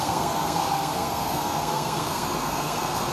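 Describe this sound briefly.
Airbus A321's CFM56 turbofans at low taxi thrust: a steady jet rumble with a faint whine.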